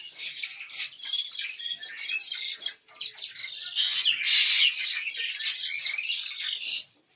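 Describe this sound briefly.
Many caged starlings, Asian pied starlings and black-winged mynas of a breeding flock, chirping and calling all at once in a dense, high chatter, with louder calls now and then.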